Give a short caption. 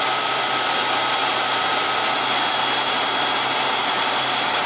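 Fire engine running to pump water to a hose line. A loud steady rushing drone with a thin high whine over it, mixed with the hiss of the hose spray.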